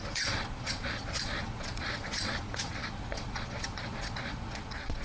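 Rolling pin being pushed back and forth over semolina-and-potato dough on a rolling board: faint, short rubbing strokes, about two a second. A steady low hum sets in near the end.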